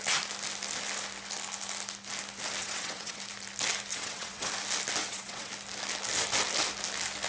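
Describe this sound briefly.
Plastic mailer bag crinkling and rustling as it is handled and worked open.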